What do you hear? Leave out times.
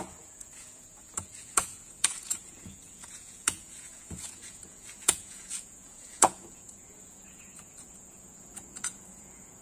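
A heavy knife chopping into a husked young coconut on a wooden bench.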